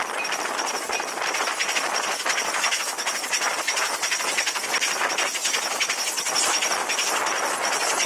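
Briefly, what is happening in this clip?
Rabas steam traction engine running under way: a rapid, even clatter and beat from the engine and running gear over a steady hiss of escaping steam.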